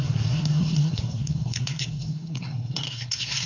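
A spoon stirring and mashing lumps of cooked rice-flour paste into water in a metal bowl, making wet squelching sounds with scattered clicks of the spoon, over a steady low hum. The paste is being dissolved for appam batter.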